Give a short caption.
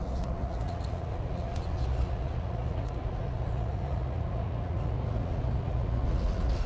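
Scania K310UB city bus's diesel engine droning steadily, heard inside the passenger cabin, with light interior rattles and squeaks.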